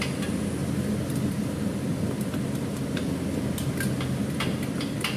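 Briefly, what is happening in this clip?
Hand wrenches working the bolts of a 4-inch pipe flange: irregular metallic clicks and clinks of a ratchet wrench and spanner on the bolts.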